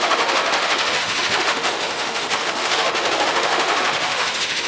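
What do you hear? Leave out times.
Long hand sanding block with sticky-back sandpaper scrubbed rapidly back and forth over the primed body panel of a car's hatch.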